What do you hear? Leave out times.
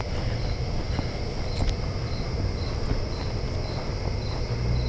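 Insects trilling steadily.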